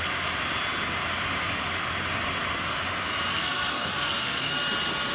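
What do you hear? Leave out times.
Turbofan engines of a large four-engine military jet transport running steadily, a constant rushing noise.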